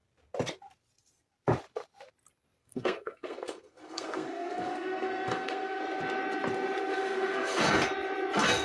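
Welding machine switched on about halfway through, spinning up and settling into a steady hum with a whine. Before it, a few knocks from handling; near the end, two short louder clatters.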